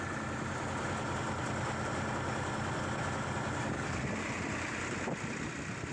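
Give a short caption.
Massey Ferguson 7250 DI tractor's diesel engine running steadily at a little over 1,000 rpm, driving a Shree Ganesh multi-crop thresher whose drum and blower add a steady whir and hiss.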